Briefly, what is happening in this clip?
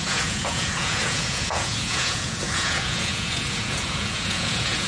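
Beef rendang sizzling in a stainless steel pan as it is stirred with a spoon, a steady hiss with scattered knocks of the spoon against the pan.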